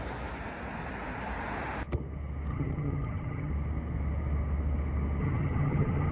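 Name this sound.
vehicle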